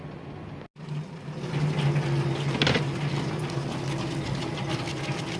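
A stiff bristle brush scrubbing a printed circuit board in scratchy strokes, over a steady low machine hum.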